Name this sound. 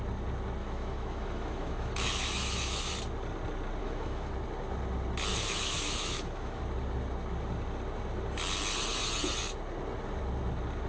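fishing reel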